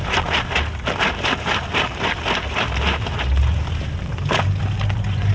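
Wet, soapy clothing scrubbed by hand against a stone washing slab: quick rhythmic rubbing strokes, about four or five a second, that fade out about halfway, then one louder slap of wet cloth.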